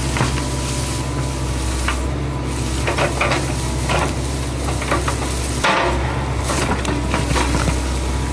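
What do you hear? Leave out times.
Kubota U-45 mini excavator's diesel engine running steadily under load while the bucket digs and scrapes through dirt and roots, with irregular crunching and cracking on top.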